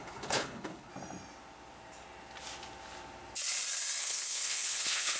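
Very hot cooking oil poured from a frying pan onto blended chili peppers, chopped cilantro, garlic and onion in a glass bowl, setting off a loud, steady sizzling hiss that starts suddenly about three and a half seconds in. A single sharp knock comes about half a second in.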